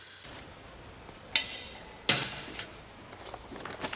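Two sharp knocks about three-quarters of a second apart, the second the louder, then a fainter tap, over quiet room tone.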